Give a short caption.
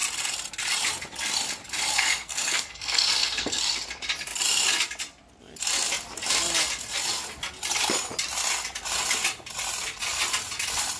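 Hand chain hoist being worked with an engine hanging from it.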